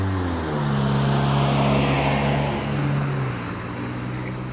The College of New Jersey, Pennington Road, Ewing Township, NJ, USA - Entrance to the College of New Jersey